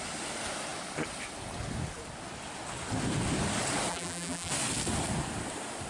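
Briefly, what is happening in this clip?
Sea surf breaking and washing up a sandy beach, with wind buffeting the microphone.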